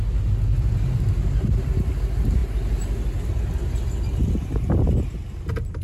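Low steady rumble of a car, heard from inside the cabin, with a brief louder sound about four and a half seconds in.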